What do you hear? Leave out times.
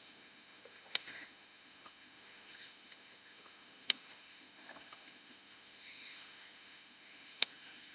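Stainless steel ladle clinking against a steel pot and bowl while egg broth is ladled out.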